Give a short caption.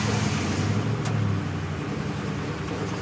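Land Rover Defender engine running at low, steady revs as the vehicle crawls up a steep ramp under load.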